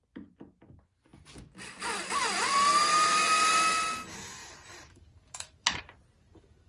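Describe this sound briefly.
Electric drill boring a hole through a steel angle bracket.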